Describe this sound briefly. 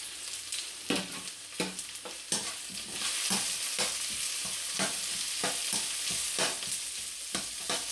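Eggs and chopped onion sizzling in two hot pans, with a spatula repeatedly scraping and tapping against the pans as the setting omelette is cut back from the sides and turned and the onions are stirred.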